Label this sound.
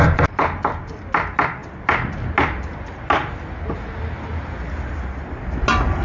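cleaver chopping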